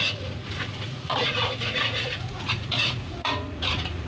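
Metal spatula scraping and clanking against a steel wok in repeated strokes, some ringing briefly, as pork is stir-sautéed, with a light sizzle of frying underneath.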